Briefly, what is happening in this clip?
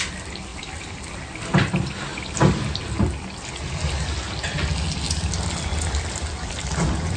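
Hot oil sizzling and bubbling as batter-coated boorelu deep-fry in a kadai.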